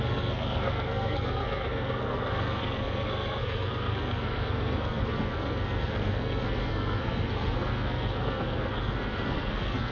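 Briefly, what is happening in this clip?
BNSF diesel freight locomotive's engine running with a steady low drone.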